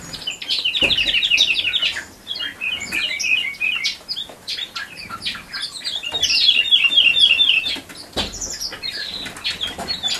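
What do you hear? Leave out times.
Small songbird singing.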